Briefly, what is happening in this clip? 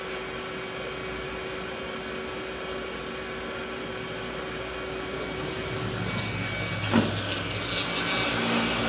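Hot-air rework station blowing on a TV panel's circuit board to desolder the burned VGL switching transistor.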